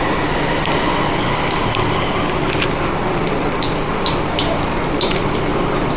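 Marinated chicken pieces deep-frying in hot oil in a cast-iron kadai: a steady sizzle with small pops and crackles scattered through it.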